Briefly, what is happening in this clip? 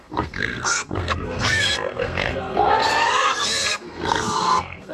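Several pigs in a wooden pen squealing and grunting continuously.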